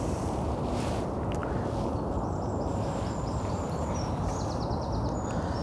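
Steady, low outdoor background noise with a dull rumble and no distinct events.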